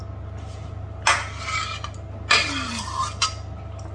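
Utensils clinking against dishware: two sharp clinks about a second apart, each ringing briefly, followed by a few lighter taps.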